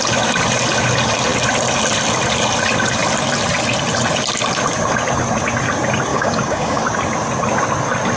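A pot of fried goat-head pieces with water just added, sizzling and bubbling on the stove: a steady crackling hiss with small pops and one sharper pop about halfway. A wooden spoon stirs through it near the end.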